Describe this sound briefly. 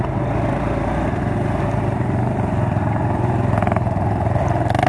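Off-road engines: the quad's engine running under the rider as it is ridden along a dirt trail, revving up and easing off a couple of times, with a dirt bike's engine ahead. A few brief rushes of noise come over the engine sound.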